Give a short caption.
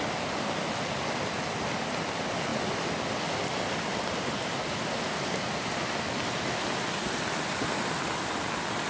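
Flood-swollen river rushing past as a fast muddy torrent: a steady, dense noise of rushing water that does not let up.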